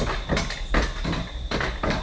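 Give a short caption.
Rail bobsled running down its steel track.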